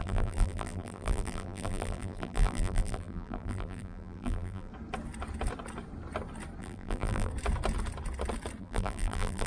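Irregular clicking and rattling from an e-bike and its handlebar-mounted camera as it rides over an uneven path surface, over a steady low rumble.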